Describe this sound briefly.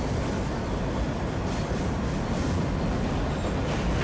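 Train running on rails: a loud, steady rumble with faint scattered clicks from the wheels and track.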